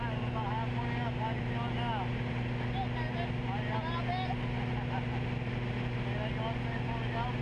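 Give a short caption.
Single-engine propeller plane droning steadily, heard from inside the cabin while climbing to jump altitude.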